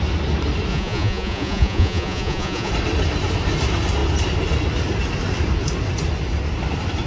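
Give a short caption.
A freight train's hopper and autorack cars rolling past: a loud, steady rumble of steel wheels on the rails, with clattering from the cars.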